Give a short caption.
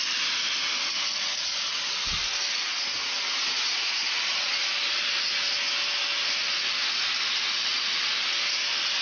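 Angle grinder with a cutoff disc cutting through a generator's tubular steel frame: a steady, loud grinding hiss over the motor's whine, which wavers in pitch as the disc is pressed into the metal.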